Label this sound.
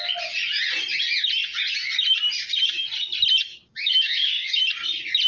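budgerigar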